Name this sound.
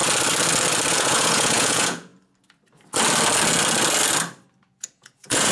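impact wrench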